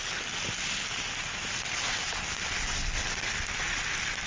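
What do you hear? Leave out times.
Beef frying.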